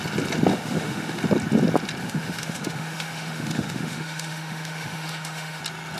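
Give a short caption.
A John Deere garden tractor's engine runs steadily while powering a rear-mounted Wessex rotary tiller through the soil.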